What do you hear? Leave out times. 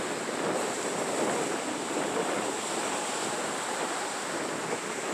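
Gentle surf: small waves breaking and washing up a sandy beach.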